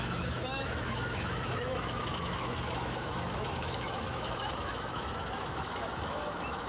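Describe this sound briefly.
Several emergency-vehicle sirens wailing together, their pitches sweeping slowly up and down and overlapping.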